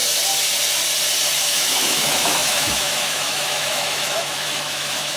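Chicken hearts sizzling in hot oil with onions in a frying pan, a steady hiss right after the raw hearts go in, easing a little toward the end.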